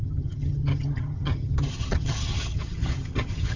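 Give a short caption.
Close mouth sounds of biting into and chewing a sub sandwich with lettuce and tomato: wet, squishy chewing full of small clicks.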